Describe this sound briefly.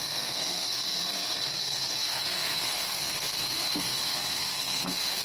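Band saw blade running through a thick wooden slab: a steady, faint hiss with a high whine, and a few light ticks.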